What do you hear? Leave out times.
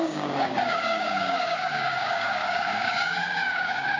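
Drift car's engine revving hard, its pitch climbing and dropping several times as the throttle is worked through the slides, with tyres screeching as the car drifts.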